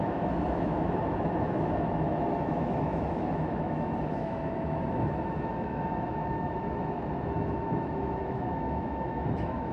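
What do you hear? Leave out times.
SMRT C151 (Kawasaki Heavy Industries) metro train running, heard from inside the car.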